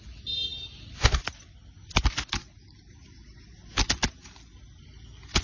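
Zebra dove caught in a trap, flapping its wings in four short bursts of two to four quick wingbeats, its wings striking the trap's sticks as it struggles.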